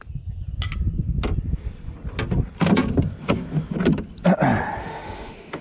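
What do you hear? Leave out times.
Knocks and scrapes of a hard plastic fish-measuring board being handled in a plastic kayak, over low rumbling handling noise.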